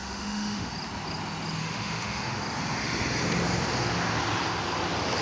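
A road vehicle approaching, its engine and tyre noise growing gradually louder.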